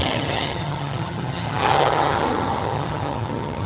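A woman's forceful breaths through the mouth and nose while she squats with a kettlebell, two strong puffs about two seconds apart: the breathing of effort.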